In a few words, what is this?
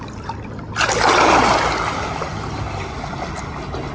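pool water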